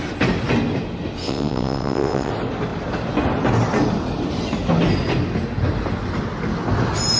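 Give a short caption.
Passenger train running, heard from inside the coach by the open door: a steady rumble with the wheels knocking over rail joints.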